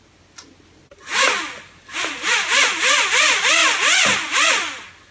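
Cheerson CX-30S quadcopter's motors and propellers spinning up briefly, then whining up and down in quick pulses, the pitch rising and falling about two to three times a second, before stopping about a second before the end.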